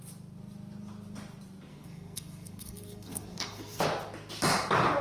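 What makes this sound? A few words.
cricket ball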